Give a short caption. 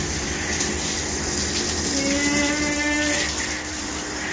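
Garden hose spraying water in a steady rushing hiss, with a steady hum underneath.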